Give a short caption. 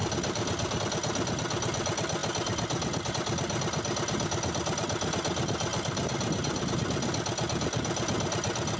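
Outrigger fishing boat's engine running steadily, with a fast, even chugging rhythm.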